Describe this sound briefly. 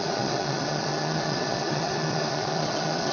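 Bench grinder running steadily while a high-speed steel lathe tool is ground against the side of its coarser wheel to form the top rake. The grinding hiss comes and goes in three passes over the motor hum.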